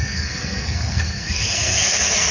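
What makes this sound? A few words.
drone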